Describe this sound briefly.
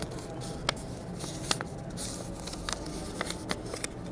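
Paper craft pieces being handled and pressed together by hand: faint rustling with many small scattered clicks and taps, over a steady low room hum.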